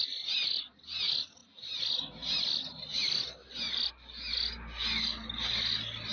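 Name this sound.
myna chick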